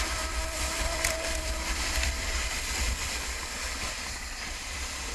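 Plastic sleds sliding fast down an icy snow track, a steady scraping hiss, with heavy wind rumble on the microphone.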